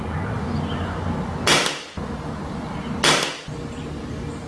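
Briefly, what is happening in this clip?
Crosman 1322 .22-calibre multi-pump air pistol firing a string of shots.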